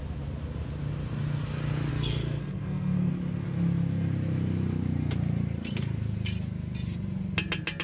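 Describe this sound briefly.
Motorcycles and cars passing on the road, their engine sound swelling and fading, with the scrape and clink of a metal spatula in a large steel wok of frying noodles.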